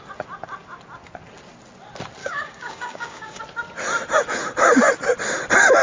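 A person laughing off camera in quick repeated bursts. About two-thirds of the way through it breaks into loud, breathy, gasping laughter.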